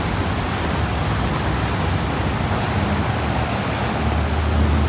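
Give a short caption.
Steady rain falling on a city street, a dense hiss with a low rumble of traffic underneath.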